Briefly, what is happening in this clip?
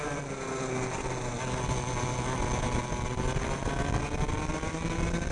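Racing kart engine at full work on a lap.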